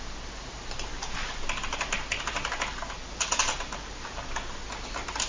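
Typing on a computer keyboard: a few short runs of keystroke clicks.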